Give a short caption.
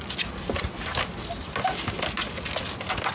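Two ferrets play-wrestling.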